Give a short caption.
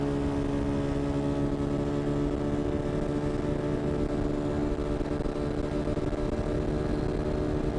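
Scooter's tuned 'super stock' engine (stock bore, lightened piston and valves, polished head) running at a steady high pitch while cruising, pulling smoothly with no hesitation, which the rider credits to the new setup. Wind rushes over the microphone.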